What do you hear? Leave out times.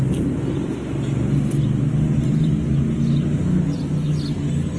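Wind buffeting the camera microphone in gusts, a loud fluctuating rumble.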